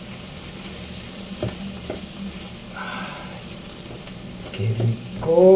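Chicken and vegetables sizzling steadily in a hot pan as they are stirred with a wooden spatula, with a couple of light knocks of the spatula on the pan. A brief voiced sound near the end is the loudest moment.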